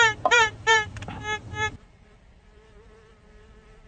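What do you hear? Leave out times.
Metal detector signalling a target.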